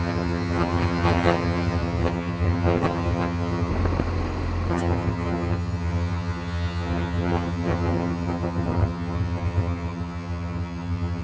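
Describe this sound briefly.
Vehicle engine running steadily on the move, a low drone, with wind rushing over the microphone.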